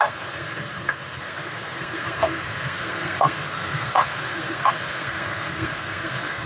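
Kitchen knife chopping meat on a wooden chopping board: a handful of sharp, irregularly spaced knocks as the blade strikes the board, over a faint steady hiss.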